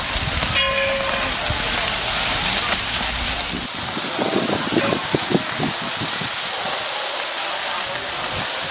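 Chicken pieces sizzling on a large charcoal grill over hot coals: a steady hiss like rain, with a few light clicks about halfway through.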